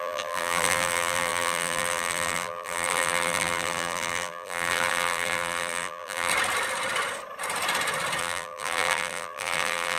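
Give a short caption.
A lathe chisel cutting into a spinning redwood blank on a wood lathe: a steady scraping rasp over the lathe's steady hum.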